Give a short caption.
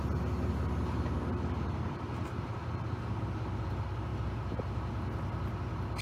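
Lobster boat's inboard diesel engine running at low speed while docking.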